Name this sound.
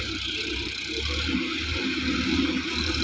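tractor engine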